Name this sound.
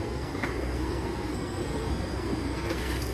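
tram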